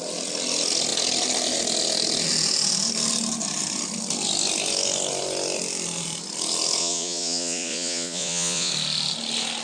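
Several racing go-kart engines running hard, their pitch rising and falling as the karts accelerate and slow through the corners. The engines are loudest through the first half, then ease off a little.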